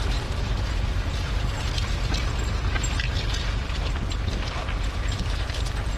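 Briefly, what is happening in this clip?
Massey Ferguson 35's 2.5-litre three-cylinder diesel engine running steadily under load, pulling a two-furrow mounted plough through the soil, with a busy clatter over the engine note.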